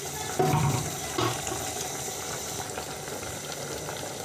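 Pot of greens boiling on a gas burner, a steady hiss of boiling water, with two short knocks about half a second and one and a half seconds in.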